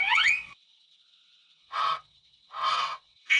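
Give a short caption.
A series of short duck-like quacks and honks, six separate calls with gaps between them.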